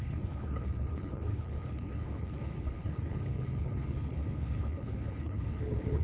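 Inside a moving RTD commuter bus: steady low rumble of the engine and road, with a faint steady high whine.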